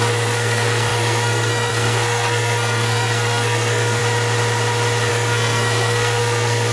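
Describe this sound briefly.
Engine of a Miller Nitro self-propelled high-clearance machine running steadily with an even hum.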